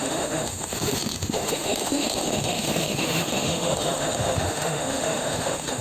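Handling noise from a baitcasting fishing rod and reel: a cluster of sharp clicks and rattles between about one and two and a half seconds in, over a steady background hiss.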